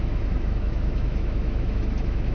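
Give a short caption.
A fishing boat's engine running at a steady drone.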